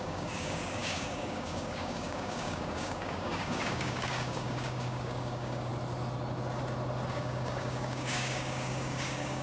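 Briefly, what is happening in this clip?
Volvo B9TL double-decker bus under way, heard from inside the passenger saloon.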